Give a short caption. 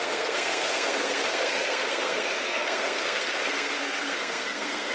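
OO gauge model train running along the track.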